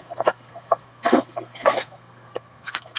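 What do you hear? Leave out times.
Plastic wrapper on a pack of trading cards crinkling and crackling as hands handle it and tear it open.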